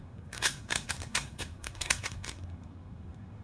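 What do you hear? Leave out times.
Moyu RS3M 2020 3x3 speed cube being turned by hand during a solve.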